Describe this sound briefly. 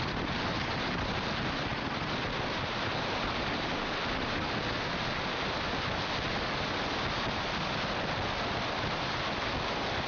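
Steady rush of wind and wet-road noise from a MAN LE280B 4x4 truck driving at highway speed in the rain, picked up by a roof-mounted camera, even and unbroken throughout.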